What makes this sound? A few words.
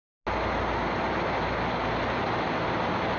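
train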